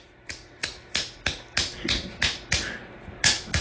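Hunter 44-inch ceiling fan spinning with a regular ticking, about three sharp clicks a second.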